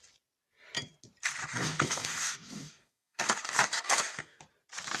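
A sheet of paper being handled, rustling and crackling in three bouts.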